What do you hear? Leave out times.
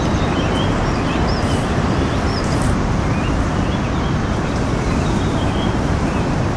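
Steady rush of a flowing river, with faint small birds chirping now and then.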